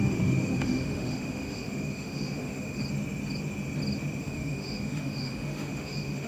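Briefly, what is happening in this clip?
Fenelon Place Elevator funicular car running on its steep track with a steady low rumble and three sharp knocks.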